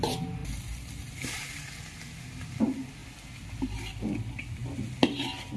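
Spatula stirring and tossing fried noodles in a hot wok: a steady sizzle, with scrapes and knocks of the spatula against the pan. A sharp knock about four and a half seconds in is the loudest.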